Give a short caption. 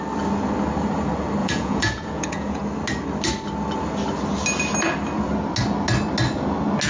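Hammer striking a hand-held punch into red-hot steel on an anvil, punching in ear detail.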